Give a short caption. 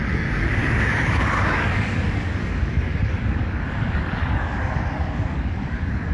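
Wind buffeting an outdoor microphone: a continuous low rumble.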